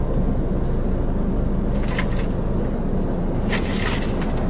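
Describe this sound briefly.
Steady low hum inside a car cabin, with scattered crinkles and clicks of paper mailers being handled and leafed through.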